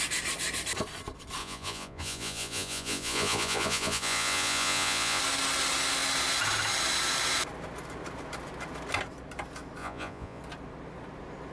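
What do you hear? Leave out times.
Rusty pressed-steel toy parts being hand-sanded with a sanding block: quick back-and-forth scraping strokes in long runs.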